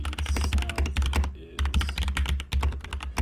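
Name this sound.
keyboard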